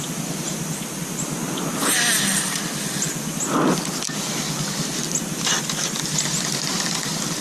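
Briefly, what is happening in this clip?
Handling of a baitcasting rod and reel: a few sharp clicks.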